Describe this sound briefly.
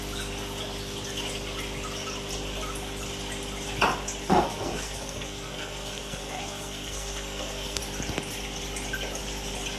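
Aquarium water trickling and dripping over the steady hum of the tank's pump, with a few sharp clicks scattered through.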